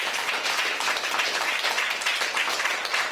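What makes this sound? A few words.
applause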